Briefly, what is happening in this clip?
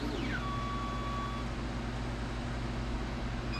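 Engraving machine for chimarrão gourds moving into position. Three short spells of whining rise and fall in pitch, some holding a steady tone in between, over a steady low hum.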